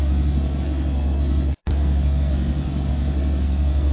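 Fishing boat's inboard diesel engine running steadily, a low even hum. The sound drops out for an instant just under two seconds in.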